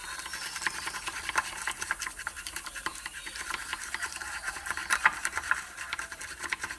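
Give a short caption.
Chopsticks whisking egg yolk and sugar in a ceramic bowl: a rapid, uneven run of clicks and scrapes as the sticks strike and rub the sides of the bowl.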